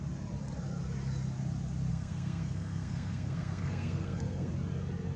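A steady low motor hum with even background noise, typical of a motor vehicle's engine running nearby.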